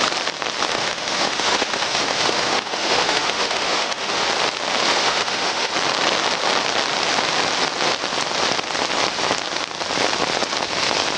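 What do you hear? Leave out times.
Heavy rain falling on gravel and on the tent fly overhead, with many close drops striking the fabric.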